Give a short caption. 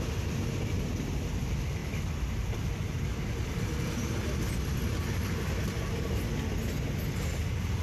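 Alsthom diesel-electric locomotive hauling a passenger train.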